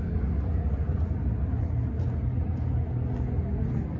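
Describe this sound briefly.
Steady rumble of road traffic from a nearby highway.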